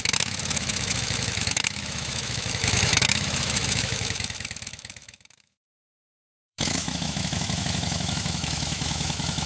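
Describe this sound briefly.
A Harley-Davidson Heritage Softail's V-twin engine runs loud and steady through its exhaust.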